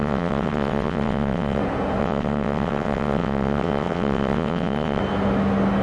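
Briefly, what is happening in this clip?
Harbour machinery: a steady engine drone with a constant low hum over a wash of distant port noise.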